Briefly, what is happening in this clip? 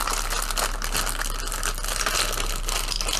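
Plastic parts bag crinkling and rustling while being handled and shaken, full of small crackles, with a few knocks of hard plastic toy parts on the table.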